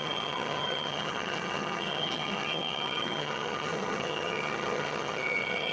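R42 subway car running through the tunnel, heard from inside the car: a steady rattling rumble of wheels on rail, with the wheels squealing in several high, steady tones that fade in and out.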